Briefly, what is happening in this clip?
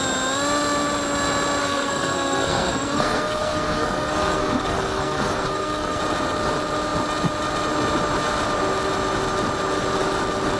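Electric motor and propeller of an AXN Floater Jet RC foam plane, heard from a camera on its nose.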